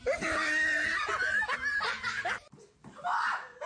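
High-pitched laughter, wavering and squealing for about two seconds before it cuts off abruptly. A shorter, rougher vocal burst follows near the end.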